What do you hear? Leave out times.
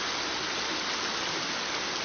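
Swollen, fast-flowing stream rushing with a steady wash of water noise.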